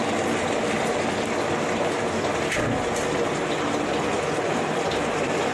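A big pot of chopped saag greens (spinach and bathua) sizzling and hissing as it steams in its own juices with no water added. A single sharp click about two and a half seconds in.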